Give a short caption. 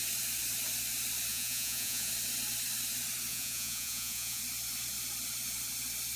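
Mani bomb (a small fizzing bath bomb for hand soaks) fizzing as it dissolves in water.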